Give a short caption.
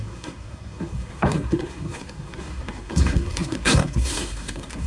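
A cardboard toy box being opened by hand: irregular knocks, thumps and scrapes of cardboard as flaps are pulled and the box is shifted on a desk.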